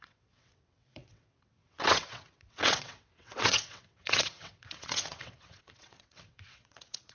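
Slime being squashed and kneaded by hand, making wet squelching and crackling sounds. After a few faint crackles, a run of loud squelches comes roughly once a second from about one and a half seconds in, followed by quieter, scattered crackling.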